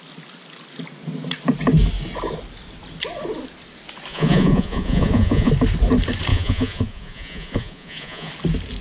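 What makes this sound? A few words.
kayak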